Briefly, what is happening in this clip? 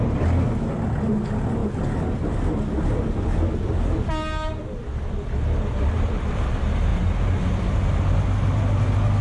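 Vintage tractor engines running as the tractors drive one after another through a shallow ford, wheels splashing through the water.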